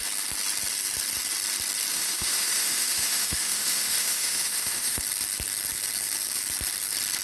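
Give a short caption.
MIG welding arc from a Cigweld WeldSkill 135 MIG welder running a bead on 3 mm steel plate: a steady loud hiss with scattered sharp pops.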